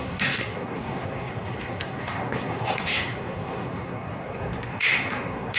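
Short, sharp clicks and scrapes off to the side over a faint steady hiss: one about half a second in, a few small ones building to a louder one around three seconds, and two loud ones close together near the end.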